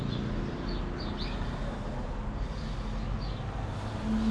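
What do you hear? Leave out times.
Steady low rumble of background noise.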